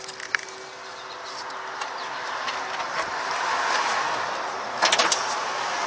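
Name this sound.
passing car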